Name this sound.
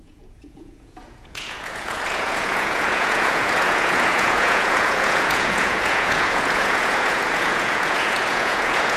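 applause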